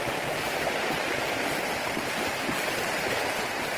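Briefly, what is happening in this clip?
The small river Geul flowing steadily, rippling over shallows.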